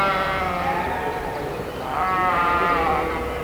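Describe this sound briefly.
Katahdin sheep bleating.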